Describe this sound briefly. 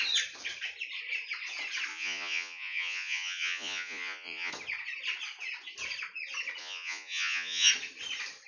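A flock of broiler chickens clucking and peeping continuously. Scattered knocks, rustles and some wing flapping come from birds being caught out of the pen and handled into a plastic crate.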